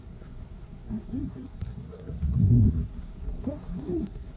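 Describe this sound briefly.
Water lapping against the boat hull.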